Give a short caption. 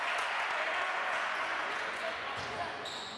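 Basketball game in a gym: spectators shouting over a ball bouncing on the hardwood floor.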